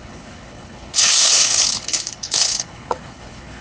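Glass marbles handled on a painted wooden pegboard: a short rattling clatter of marbles knocking together about a second in, then three sharp glassy clicks.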